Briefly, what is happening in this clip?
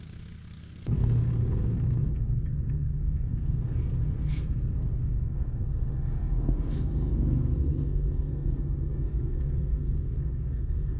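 Low, steady vehicle rumble of a slow-moving pack of motorcycles, heard from a following vehicle.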